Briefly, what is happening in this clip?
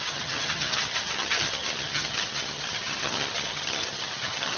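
Steady rain falling and splashing on a wet rooftop.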